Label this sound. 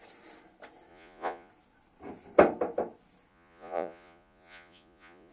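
object handling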